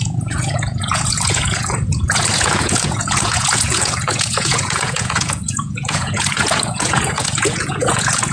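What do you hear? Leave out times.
Small waves lapping and splashing against a small boat's hull in irregular bursts, over a steady low rumble.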